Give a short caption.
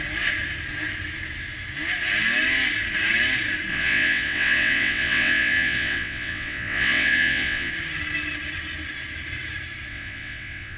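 Polaris Pro X 600 snowmobile's two-stroke twin engine revving up and down in repeated bursts while riding through snow drifts, under a steady high hiss.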